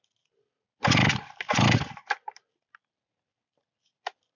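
Stihl MS660 two-stroke chainsaw pull-started twice in quick succession: each pull gives a short burst as the engine turns over and sputters but does not keep running, as the saw is being run dry of fuel.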